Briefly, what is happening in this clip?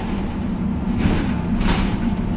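Setra bus driving along, heard from inside the passenger cabin.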